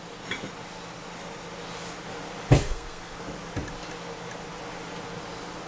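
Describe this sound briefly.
Kitchenware knocking against a glass mixing bowl.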